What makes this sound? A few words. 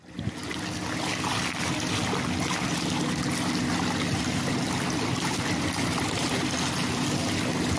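sea waves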